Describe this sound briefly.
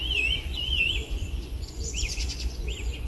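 Small birds chirping and twittering.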